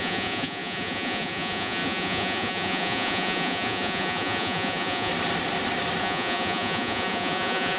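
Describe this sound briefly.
Colchester metal lathe running under a dry roughing cut, a carbide-insert tool turning down a steel bar without coolant. Steady loud hiss with several held tones.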